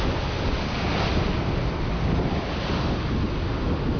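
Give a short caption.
Wind rumbling on the microphone over the steady rush of breaking surf and foaming water along a small wooden boat's hull, with a few louder surges of hissing water.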